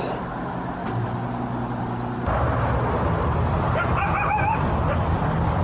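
Coyote calling: a short, wavering, warbling howl about three and a half seconds in, over a low steady hum that starts a little before the middle.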